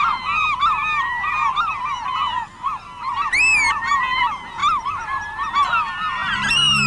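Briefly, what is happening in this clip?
A nesting colony of gulls calling, a dense chorus of many overlapping short calls.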